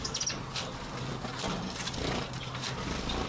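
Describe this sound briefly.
Caged Bengalese (society) finches chirping and calling on and off, with scattered clicks and rustles as they hop and move about the cage.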